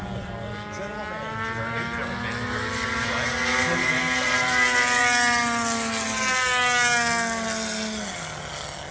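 Engines of two large radio-controlled biplanes, 110-inch Muscle Bikes, flying together as two steady engine tones close in pitch. The tones grow louder as the planes pass near, around the middle. Near the end one engine falls in pitch.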